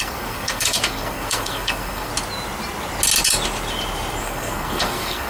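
Small spanner clicking in short runs of sharp clicks as a mudguard stay bolt is tightened at the bicycle's front fork dropout. The loudest run comes about three seconds in.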